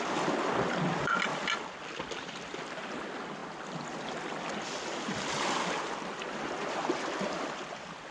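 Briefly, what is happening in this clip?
Sea waves washing on the shore, swelling and ebbing.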